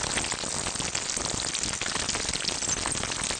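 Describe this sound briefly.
Dining-room sound sped up about sixty times: a dense, high-pitched chittering of fast clicks and hiss, with the voices and clinking of a busy restaurant squeezed far above their natural pitch.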